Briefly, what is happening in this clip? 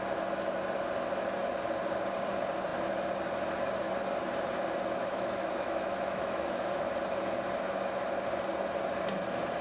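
Metal lathe running, its chuck spinning a metal bar against the cutting tool: a steady mechanical hum with several held tones.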